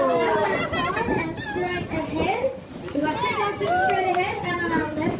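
Excited voices of several people, children among them, calling out and chattering over one another.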